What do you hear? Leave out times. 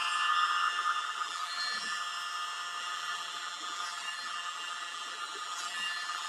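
Tiny handheld electric blower running steadily with a high, multi-toned motor whine as it blows wet paint outward across a canvas.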